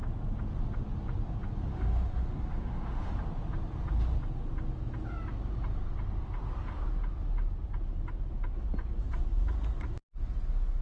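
Semi-truck engine running with road noise, heard from inside the cab as the truck drives and turns. A run of light, evenly spaced ticks comes partway through, and the sound cuts out for a moment near the end.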